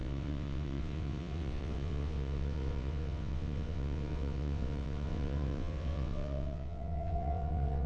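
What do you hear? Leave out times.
Steady hum inside the cabin of a Boeing 777-200ER.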